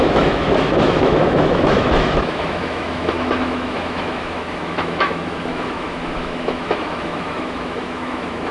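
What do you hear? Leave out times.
Steam locomotive approaching and passing close by with its train.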